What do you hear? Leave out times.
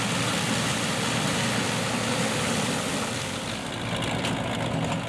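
Diesel engines of heavy farm machinery running steadily: a John Deere 2266 Extra combine harvester working corn and an MTZ tractor with a trailer.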